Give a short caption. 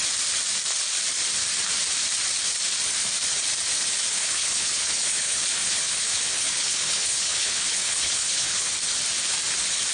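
Heavy, steady rain, with rainwater pouring in a stream off a sagging, overflowing gutter and splashing onto concrete.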